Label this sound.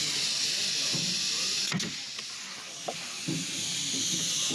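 nail gun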